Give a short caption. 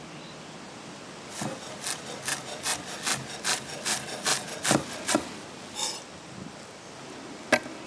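Kitchen knife chopping a bunch of chives on a wooden cutting board.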